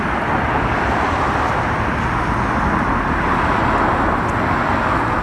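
Steady rushing noise of road traffic, swelling slightly and then cutting off suddenly.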